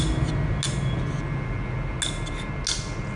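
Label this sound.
screwdriver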